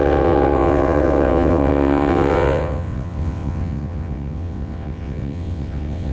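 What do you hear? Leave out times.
Union Pacific freight locomotive's air horn sounding the grade-crossing signal (two long blasts, one short, one long), the last blast dropping in pitch as the engine passes.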